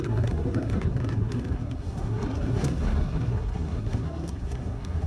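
Toyota RAV4 driving on a gravel and dirt road, heard from inside the cabin: a steady low rumble of tyres and engine with scattered ticks and knocks.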